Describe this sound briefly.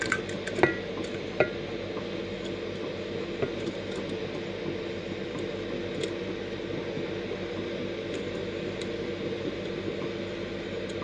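Glass bowl and spoon clinking against a glass jar as soft lemon pulp is scraped in: scattered light clinks.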